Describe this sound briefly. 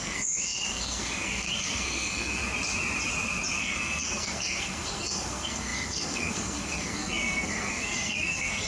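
Common nightingales and other birds singing at dusk: a steady mix of varied chirps and whistles.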